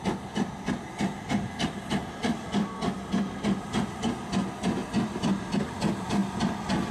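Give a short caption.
Steam locomotive working a train, its exhaust beating in a steady rhythm that quickens and grows louder as it approaches.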